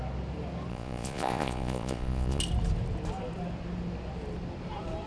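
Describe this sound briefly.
Tennis serves.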